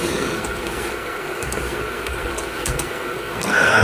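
A few faint keystrokes on a computer keyboard over a low, steady room hiss; a man's voice starts loudly right at the end.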